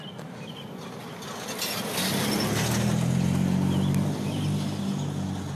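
A car driving past, its engine and tyre noise swelling to a peak about three seconds in and then fading.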